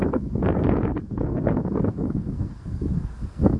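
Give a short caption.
Wind buffeting the camera's microphone.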